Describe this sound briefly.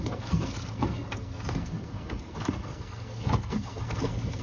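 Wind noise and the open-water ambience of a small boat, over a steady low hum.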